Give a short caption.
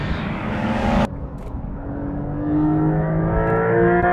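Porsche 911 Carrera GTS's turbocharged six-cylinder boxer engine under hard acceleration near the top of its rev range.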